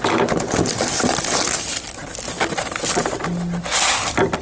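Plastic shrink wrap crinkling and tearing in irregular bursts as it is pulled off a sealed box of trading cards.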